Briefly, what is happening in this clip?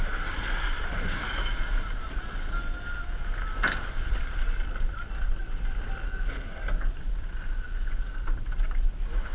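Racing catamaran under way: wind buffeting the microphone and water rushing past the hulls.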